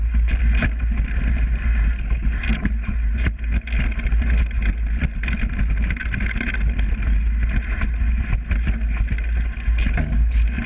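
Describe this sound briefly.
Mountain bike descending fast on a leaf-covered forest trail, heard through the on-board camera's microphone: a continuous low wind rumble on the microphone, with constant rattling and knocking from the bike and tyres over the rough ground and dry leaves.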